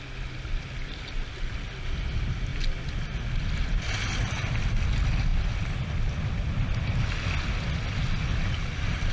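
Wind buffeting the microphone with a low rumble, over waves washing and splashing across a half-submerged pier, the water swelling louder about halfway through.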